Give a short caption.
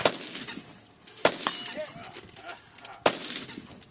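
A shot-timer start beep.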